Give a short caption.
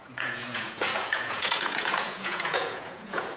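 Backgammon dice and checkers clicking on the board during play: a few scattered clicks.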